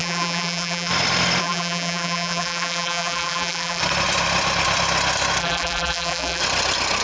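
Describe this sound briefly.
1948 Case VAI tractor's gasoline four-cylinder engine running steadily at low speed, growing louder as the tractor approaches.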